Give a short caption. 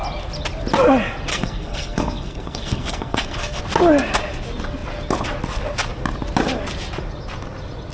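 Tennis ball hit back and forth with rackets in two rallies.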